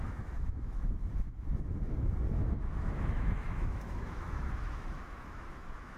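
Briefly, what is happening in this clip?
Wind buffeting the microphone: a heavy, gusting low rumble.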